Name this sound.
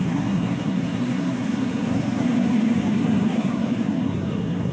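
truck engine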